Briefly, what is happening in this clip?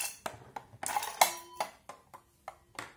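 Hollow plastic housing of a rechargeable halogen spotlight being handled and turned over: a string of irregular light clicks and knocks, a few of them leaving a short ringing note.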